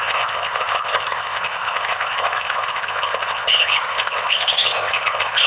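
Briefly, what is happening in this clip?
Running water trickling steadily.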